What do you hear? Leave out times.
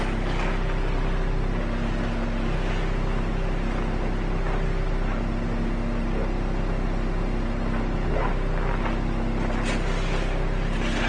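Car engine idling steadily, warming up after a remote start in deep cold.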